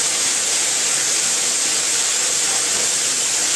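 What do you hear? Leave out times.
Wet tomato, ginger and green chili paste sizzling in hot mustard oil in a kadai: a steady hiss.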